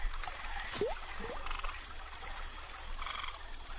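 Iberian water frogs croaking from a pond in a few short bouts, over a steady high-pitched tone.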